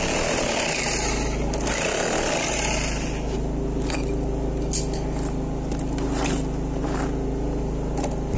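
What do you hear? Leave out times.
Electric demolition hammer with a flat chisel breaking up floor tiles and the mortar bed beneath them, running in long stretches with brief stops.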